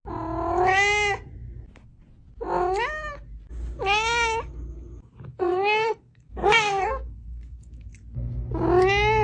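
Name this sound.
cat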